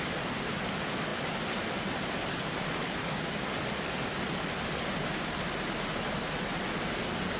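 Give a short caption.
Waterfall: a steady, even rush of falling water with no change in level.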